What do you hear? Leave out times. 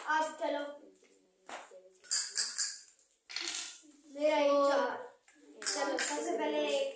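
Children's voices talking in short bursts.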